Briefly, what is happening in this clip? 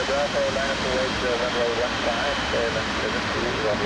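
Boeing 777 freighter's GE90 jet engines running at taxi idle as the aircraft rolls slowly in: a steady roar with a thin, constant high whine.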